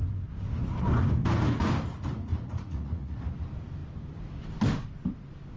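Steel file cabinet being shoved across the wooden floor of a moving truck's box, giving a rough scraping rumble about a second in, followed by two sharp knocks near the end as a plastic bin is picked up and set down on a dolly.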